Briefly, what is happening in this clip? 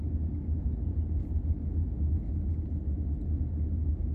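Car engine and road noise heard from inside the moving car: a steady low drone whose pitch steps up and down a few times as the engine speed changes.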